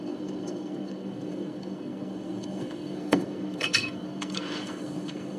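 Small hard clicks and clinks of tools and connector parts being handled at a workbench: one sharp click about three seconds in and a quick cluster of clicks just after four seconds, over a steady low hum.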